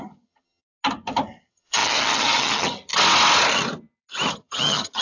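A cordless impact wrench runs in bursts, backing out the fuel tank's mounting bolts under a truck. It gives a few short blips, then two long runs of about a second each, then three short bursts near the end, each ending with a brief rising-then-falling whine.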